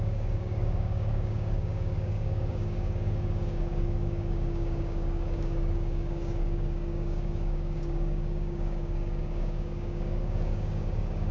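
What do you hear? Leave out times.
A laden truck's diesel engine running steadily at an even pitch.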